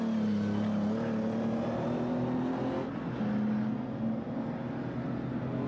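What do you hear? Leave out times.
Race-tuned 3.0-litre straight-six of an Austin Healey 3000 MkII on triple Weber carburettors, driven hard: the engine note climbs through the revs and drops away on each lift, over and over as the car passes.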